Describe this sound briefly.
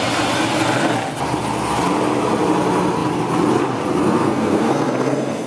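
BMW E46 drift car's engine being started.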